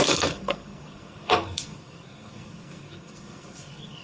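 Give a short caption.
Plastic housing panels of an Electrolux washing machine being handled and shifted.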